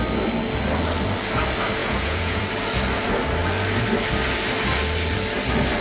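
Cordless Swiss-made electric dog clipper running with a steady whir as its blade is pushed through a thick, matted curly coat, shaving the mats off close to the skin.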